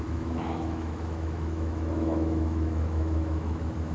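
Honeybees buzzing in a steady drone around an open hive, over a steady low rumble.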